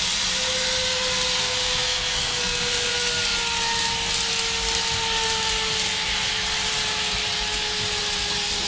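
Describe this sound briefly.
N-scale model electric train running on its track: a steady hiss with faint whining tones that slowly fall in pitch.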